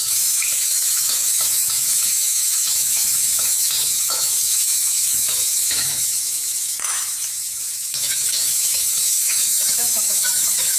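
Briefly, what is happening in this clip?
Chopped garlic, shallots and spices sizzling in hot oil in a stainless steel wok, while a metal spatula scrapes and taps against the pan as they are stir-fried.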